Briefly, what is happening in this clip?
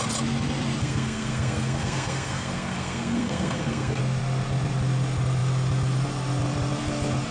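Mini crawler excavator's diesel engine running steadily under load as the machine climbs onto a trailer.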